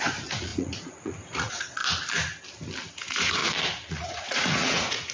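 Clear plastic parcel wrapping crinkling and rustling as it is cut open with scissors, with small clicks and several louder stretches of crackle.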